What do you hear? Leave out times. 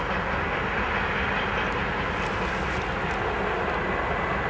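Diesel locomotive hauling a short freight train, heard from afar: its engine runs with a steady low hum over the even noise of the moving wagons.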